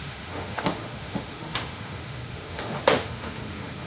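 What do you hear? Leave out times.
Plastic front fairing panel of a Kymco Super Z 125 scooter being pressed and fitted into place by hand: a few sharp plastic clicks and knocks.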